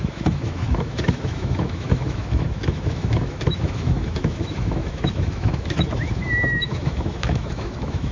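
Steady low noise of a small boat under way on open water, with scattered small clicks. One short high bird call sounds about six and a half seconds in.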